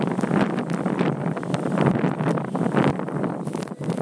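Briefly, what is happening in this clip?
Skis running fast through deep powder snow with wind rushing over the camera microphone.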